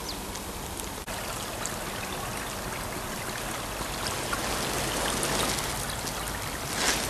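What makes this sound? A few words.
stream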